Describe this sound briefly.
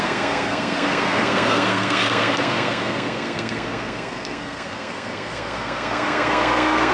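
Road traffic going by.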